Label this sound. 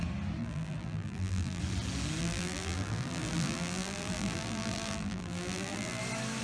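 car engine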